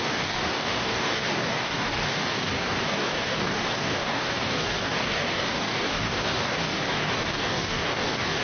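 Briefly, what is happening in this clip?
Heavy rain falling steadily, a dense even hiss with no pauses.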